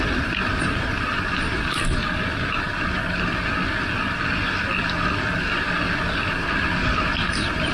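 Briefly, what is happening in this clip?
Riding a bicycle.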